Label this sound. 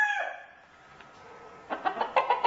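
rooster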